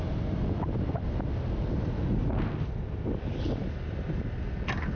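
Wind buffeting the microphone of a moving Honda Vario 160 scooter, with a steady low rumble of engine and road noise underneath.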